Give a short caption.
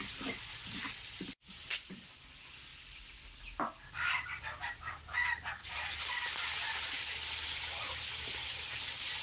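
Pork and onions frying in hot oil in an aluminium wok, with a wooden spatula stirring and tapping against the pan.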